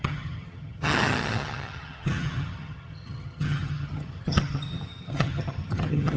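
A basketball dribbled on a hardwood gym floor: a string of separate bounces, with a few short sneaker squeaks about four and a half seconds in.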